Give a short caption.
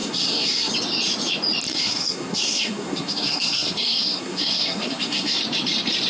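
Swiftlets twittering: a dense, unbroken stream of high chirps around a swiftlet nest house, over a steady low background hiss.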